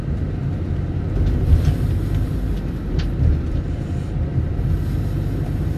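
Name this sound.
vehicle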